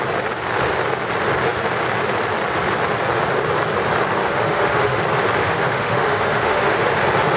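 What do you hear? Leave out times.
Long strings of firecrackers going off in one unbroken barrage.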